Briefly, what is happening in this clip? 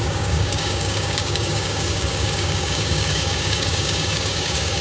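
Stir-frying in a pan on a stove.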